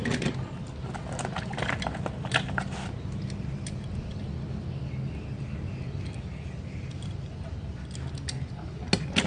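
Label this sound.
rooster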